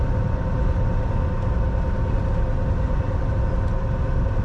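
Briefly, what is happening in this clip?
Volvo semi-truck under way: steady diesel engine drone with tyre and road rumble. A few steady tones ride on top and drift slightly in pitch.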